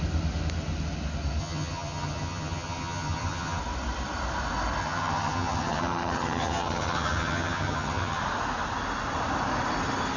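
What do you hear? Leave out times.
Diesel freight locomotive sounding its horn.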